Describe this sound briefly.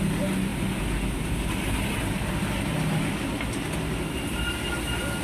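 Steady rumbling background noise with a low hum and a hiss, holding at about the same level throughout, with no speech.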